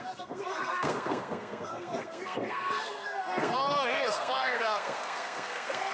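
Wrestlers' bodies slamming onto a wrestling ring's canvas, the clearest thud about a second in, with a man's loud strained shout about four seconds in over arena crowd noise.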